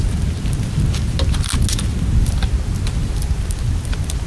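Dry branches cracking and clattering as firewood is handled and broken at a small campfire: scattered sharp cracks, the two loudest close together about two seconds in, over a steady low rumble.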